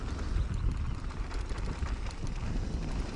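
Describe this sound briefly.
Mountain bike ridden fast down a dirt bike-park trail: wind rumbling on the microphone over tyre noise on the dirt, with frequent clattering knocks from the bike over bumps.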